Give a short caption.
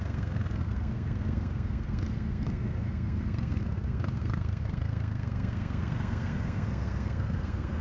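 ATV engine running steadily at cruising speed, heard from the rider's seat, with the drone of other quads riding nearby.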